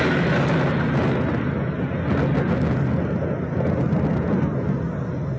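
A sudden loud blast of a distant explosion, then a long rolling rumble with a few sharper cracks, typical of a missile strike on a city.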